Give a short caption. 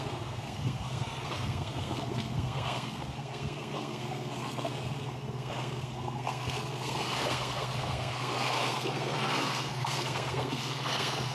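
Choppy bay water lapping and splashing against a rocky shoreline, with wind buffeting the microphone.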